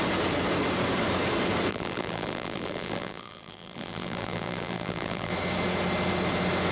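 Taiwan Railway electric locomotives rolling slowly into a station with a steady rumble and electric hum; about halfway through, high-pitched brake and wheel squeal rises briefly as the train comes to a stop, leaving the standing locomotive's steady hum.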